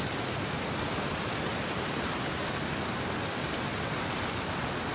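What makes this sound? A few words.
rain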